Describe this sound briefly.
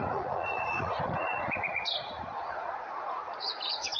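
Small songbirds chirping: short whistled notes.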